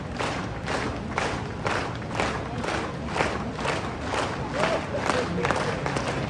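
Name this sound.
crowd applause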